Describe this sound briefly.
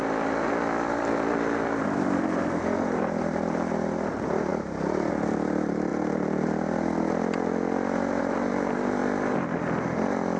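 Dirt bike engine running under load on a muddy trail, its pitch rising and falling repeatedly as the throttle is opened and closed.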